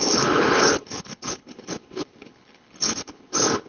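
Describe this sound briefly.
Large straight razor scraping through lathered stubble on the chin, in faint rasping strokes.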